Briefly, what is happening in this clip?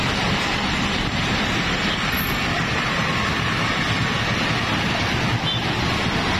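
Street traffic: motorcycles and cars passing on the road below, a steady rush of engine and tyre noise.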